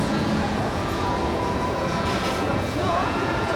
Palác Pardubice, Pardubice, Česko - Palác Pardubice
Recorded as part of the graduation work on sound perception.